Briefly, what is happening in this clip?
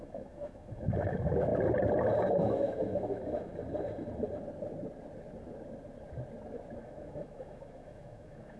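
Underwater sound of a diver breathing on an IDA-59M rebreather.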